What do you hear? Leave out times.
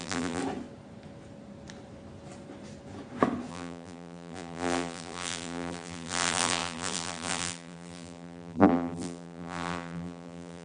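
Baking paper rustling in several short bursts as cakes are handled, with a few sharp plastic clicks from a cake carrier and its lid being set in place.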